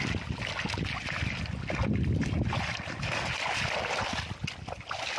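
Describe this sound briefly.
Bare feet squelching and sloshing through soft wet mud and shallow muddy water, in irregular uneven steps.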